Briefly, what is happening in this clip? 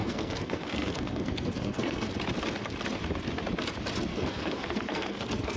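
DN iceboat running over the ice at speed: a dense, steady noise of the runners on the ice and the rushing wind.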